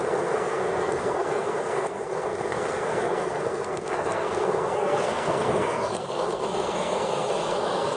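Handheld gas torch burning with a steady rushing hiss, its flame on a burning polymer pistol magazine.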